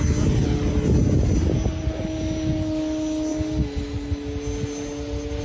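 Electric motors and propellers of two RC model airplanes droning overhead as two steady tones, one dropping slightly in pitch about three and a half seconds in, with a faint high whine above. A low wind rumble on the microphone lies underneath.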